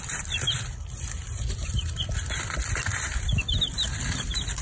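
Baby chicks peeping: short, high, falling chirps in scattered clusters. About halfway through, the wood-shaving bedding rustles as the chicks move about in it.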